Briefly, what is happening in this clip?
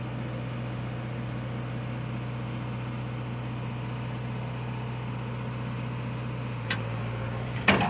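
JCB 3DX Xpert backhoe loader's diesel engine running steadily under working load.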